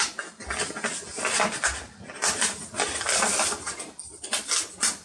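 A glossy sticker sheet and paper planner page rustling and crackling under the hands, full of quick crisp ticks and crinkles, as stickers are peeled off the sheet and a sticker strip is pressed onto the page.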